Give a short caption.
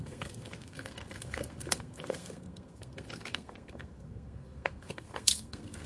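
Brown-paper and plastic parcel wrapping with packing tape crinkling and tearing as it is cut and pulled open, in irregular crackles and rustles.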